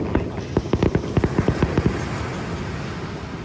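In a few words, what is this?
fireworks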